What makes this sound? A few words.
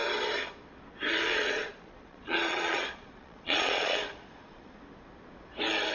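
bear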